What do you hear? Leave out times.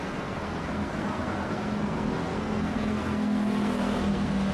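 City street traffic noise.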